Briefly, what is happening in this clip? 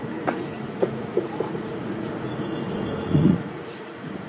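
Cricket players' voices shouting on the field.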